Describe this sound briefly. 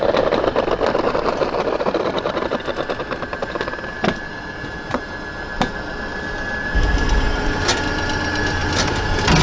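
RV travel trailer's electric slide-out motor running as the slide-out extends.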